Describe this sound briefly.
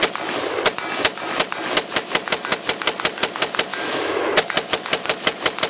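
Sig Sauer MCX Rattler short-barreled rifle in 5.56 being fired: a few spaced shots.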